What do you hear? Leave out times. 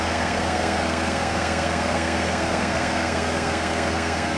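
Steady drone of a light touring aircraft's engine and propeller in flight, heard inside the cabin: one unchanging hum with several held tones over a strong low rumble.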